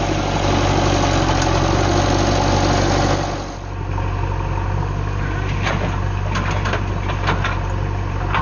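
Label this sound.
tractor engine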